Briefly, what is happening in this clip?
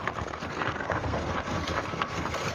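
Steady wind rush over the microphone of a motor scooter riding along a road, with the scooter's running and road noise beneath it.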